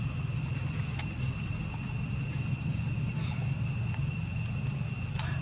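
Steady insect chorus: several unbroken high tones over a low steady rumble, with a few faint clicks.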